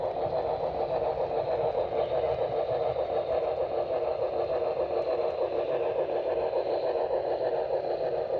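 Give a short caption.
Model steam locomotive, Santa Fe 3755, and its freight cars running along the layout's track.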